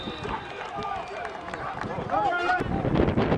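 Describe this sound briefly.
Spectators shouting at a football game.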